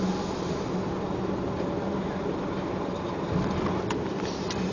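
Dump truck's diesel engine running steadily, heard from inside the cab, with two sharp clicks about four seconds in.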